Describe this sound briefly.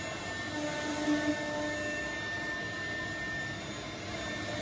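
CNC router cutting a wood panel held down on its vacuum table, with the KVF 250 m³ vacuum pump running: a steady machine whine with a high tone throughout and a lower tone that swells louder now and then as the cutter works.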